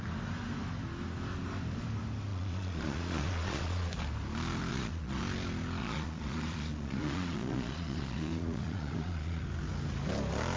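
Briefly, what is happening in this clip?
ATV quad engines revving on a forest dirt trail, their pitch climbing and dropping again and again with the throttle.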